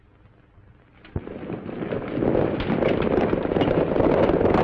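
Hoofbeats of a band of horses galloping, a dense clatter of many quick hoof strikes. It starts abruptly with a sharp knock about a second in and swells to loud within a second or so.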